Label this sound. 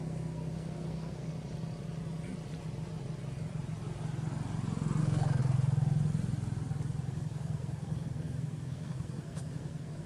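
vehicle engine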